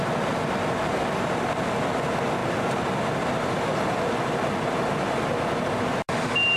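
Steady, loud rush of airflow and engine noise on a Boeing 707 flight deck in flight. Near the end the sound drops out for an instant, then a steady high beep starts.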